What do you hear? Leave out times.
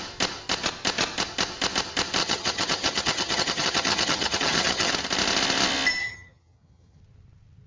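Rapid, continuous typing on an Olivetti Lettera 32 manual typewriter.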